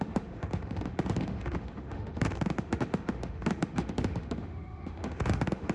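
Fireworks display: aerial shells bursting in rapid, overlapping bangs and crackles, in thick volleys with brief lulls between them.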